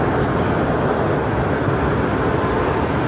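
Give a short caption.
Steady low background rumble of distant road traffic, an outdoor city hum.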